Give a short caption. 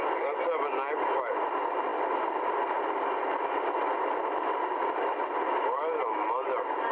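A constant loud hiss with muffled voices under it that cannot be made out, like speech heard over a radio or a poor recorder.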